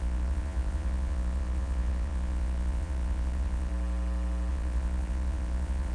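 Steady low electrical hum with a buzzy stack of overtones, unchanging throughout, typical of mains hum in a recording chain with no program audio.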